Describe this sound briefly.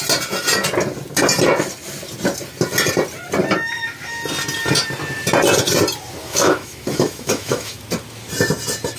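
Hollow clay bricks clinking and knocking against one another as they are lifted from a stack and set down edge to edge in rows, in irregular clusters of sharp clacks.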